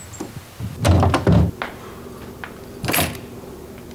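A cabin door shutting, with two heavy thuds about a second in, followed near the end by a single sharp click.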